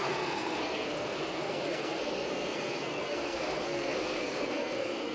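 A field of NASCAR Cup stock cars running past the grandstand: a dense, steady din of their V8 engines, with the pitch falling as cars go by about halfway through.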